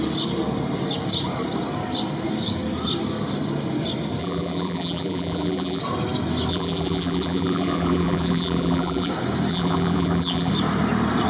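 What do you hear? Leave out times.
Birds chirping.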